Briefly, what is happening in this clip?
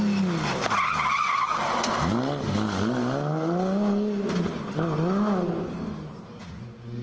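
Rally car engines at full throttle.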